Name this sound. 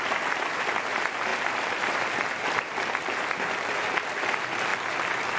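applause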